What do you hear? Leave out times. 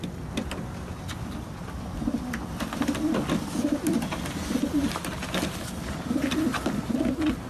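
Pigeon cooing.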